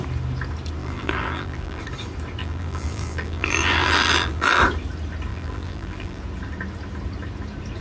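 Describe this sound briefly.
Light rain dripping, heard from indoors: small scattered drips over a steady low hum.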